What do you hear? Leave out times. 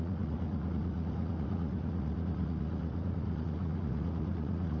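Douglas DC-3's radial piston engines running steadily with propellers turning.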